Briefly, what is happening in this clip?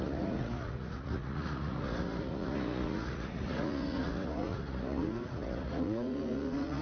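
125 cc two-stroke dirt bike engine revving hard and falling back over and over as the rider twists and closes the throttle and shifts gears around a motocross track.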